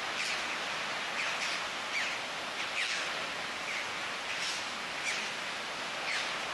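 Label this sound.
bird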